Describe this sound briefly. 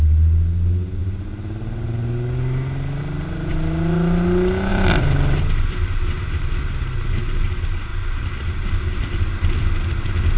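Volkswagen Passat 3.6L VR6 exhaust through MagnaFlow mufflers, heard close at the tailpipe.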